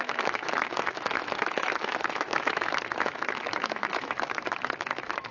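Audience applauding, many hands clapping irregularly.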